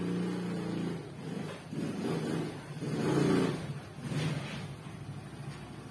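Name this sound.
scooter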